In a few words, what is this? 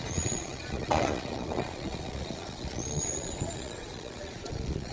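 traffic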